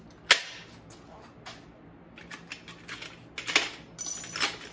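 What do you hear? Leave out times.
Steel washers and other small metal hardware clinking and clacking as they are picked through in a parts drawer and set down on a wooden workbench: a run of irregular sharp clicks.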